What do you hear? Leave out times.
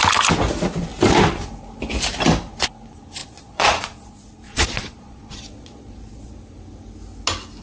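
Kitchen handling sounds of a metal spoon in a paper cup of snow.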